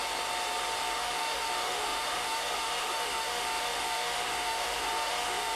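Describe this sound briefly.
Handheld hair dryer drying long hair.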